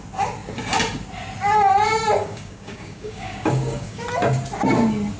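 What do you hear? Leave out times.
A young child's voice, babbling off and on.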